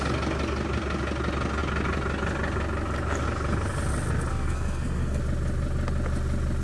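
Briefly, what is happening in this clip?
Land Rover Discovery 300Tdi's 2.5-litre four-cylinder turbodiesel idling steadily.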